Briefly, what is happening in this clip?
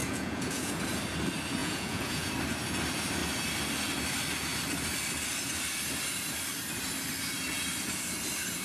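Freight cars of a mixed freight train rolling past at steady speed: a continuous rumble of steel wheels on rail with a thin high squeal from the wheels.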